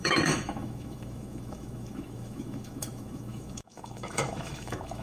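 A glass lid clinks onto a ceramic casserole dish about a quarter-second in, with a short ringing. Later a silicone spatula stirs thick curry gravy in the dish, with soft scraping and clicks over a steady low hum.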